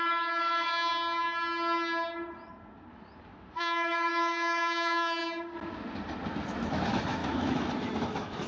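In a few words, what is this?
train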